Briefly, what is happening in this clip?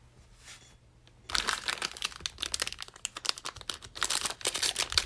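Plastic cello wrapper of a 2020-21 Donruss basketball card pack crinkling and tearing as it is pulled open by hand.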